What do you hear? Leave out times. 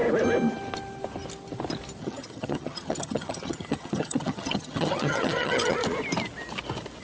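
A galloping horse's hoofbeats on dirt, coming closer and growing louder.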